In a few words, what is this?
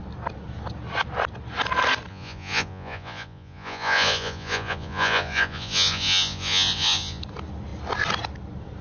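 velcro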